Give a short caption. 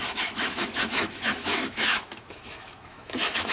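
A stiff bristle brush scrubbing a soaked air-conditioner intake filter in soapy sink water, with quick, steady back-and-forth strokes broken by a few short pauses, working off the last of the dust.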